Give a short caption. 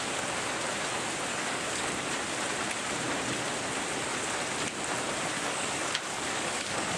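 Heavy rain pouring down steadily in a thunderstorm.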